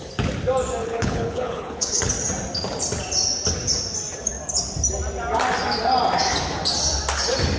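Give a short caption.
A basketball bouncing on a hardwood gym floor during play, with sneakers squeaking and players and spectators calling out, all echoing in a large gym.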